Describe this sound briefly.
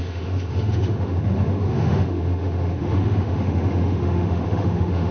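Drag-racing pickup truck engines revving.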